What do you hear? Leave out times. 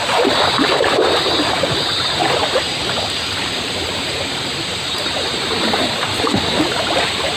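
Shallow river flowing steadily over rocks, a constant rushing of water.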